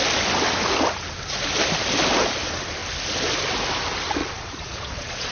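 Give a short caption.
Small sea waves washing at the shoreline with wind on the microphone, a steady noise.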